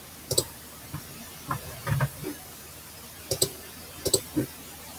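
About six faint, scattered clicks from a computer mouse, with quiet room tone between them.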